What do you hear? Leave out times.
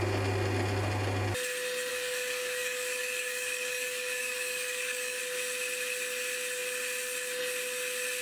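Sieg C3 mini lathe running with its motor hum while a steel tool post stud is centre-drilled and turned.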